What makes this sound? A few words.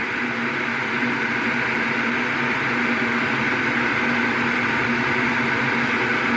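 kettle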